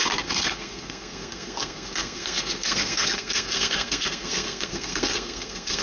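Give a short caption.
Paper plates being handled and joined at the centre with a brad.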